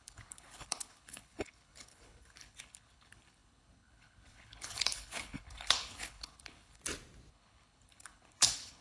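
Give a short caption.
Hands kneading, stretching and poking a large, sticky slime mixed with beads and glitter. It gives off a dense run of irregular crackling clicks and wet pops, with a couple of short pauses.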